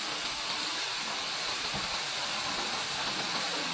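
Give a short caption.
Steady hiss of a high-pressure washer spraying water in the wash bay.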